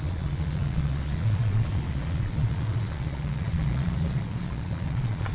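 Steady low motor hum with a deep rumble under it, like an engine running at a constant speed. A few faint clicks come near the end.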